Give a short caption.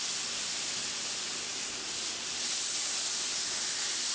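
Steaks searing on a hot flat-top griddle.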